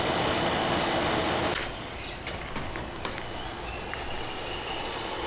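Steady vehicle noise that cuts off abruptly about one and a half seconds in, followed by quieter open-air background with a few short bird chirps.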